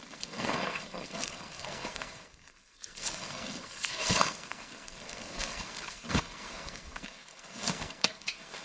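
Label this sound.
rake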